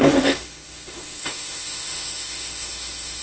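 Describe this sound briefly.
Fresh spindle tree leaves sizzling and hissing with steam in a hot electric skillet as they are tossed with two wooden spatulas, with irregular sharp knocks of the wood against the pan. It is the first stage of pan-roasting the leaves for tea, when the steam comes off them.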